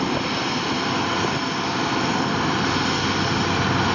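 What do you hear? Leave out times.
Claas Lexion 650 combine harvester running steadily under load as it cuts barley and augers grain into a trailer, with a tractor's engine running alongside. A steady drone with a few held high whines over it.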